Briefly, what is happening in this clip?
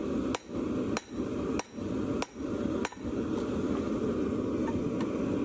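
Hand hammer striking a red-hot steel wood rasp held in tongs on a round post anvil.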